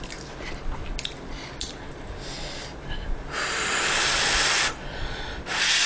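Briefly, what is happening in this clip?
A person eating cup ramyeon: small chewing and mouth clicks.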